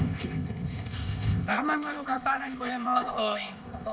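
People's voices talking at the table, with a stretch of speech from a little before the middle to near the end, over a steady low background rumble.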